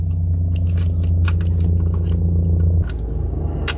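Ratchet clicking in irregular short strokes as it backs out the purge valve's mounting screws through a screwdriver bit. A steady low hum runs underneath and drops in level about three seconds in.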